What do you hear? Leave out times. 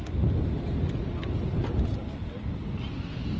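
F-15 Eagle's twin Pratt & Whitney F100 turbofans running on the ground, loud, with a steady high turbine whine over the noise.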